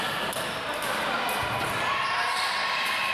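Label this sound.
badminton racket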